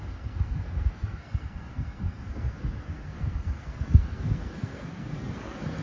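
Low rumbling background noise with irregular soft thumps.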